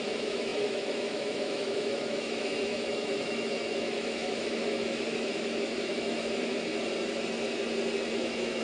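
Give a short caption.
Kirby upright vacuum running steadily in its carpet shampoo setup, scrubbing the carpet: an even motor whine with a steady low hum underneath.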